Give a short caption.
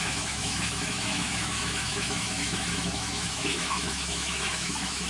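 Aquarium filter water running steadily, a continuous splashing wash of water over a low steady hum.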